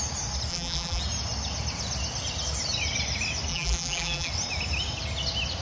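Songbirds singing in a dawn chorus: many short, quick chirping and twittering calls from several birds at once, with a low steady rumble underneath.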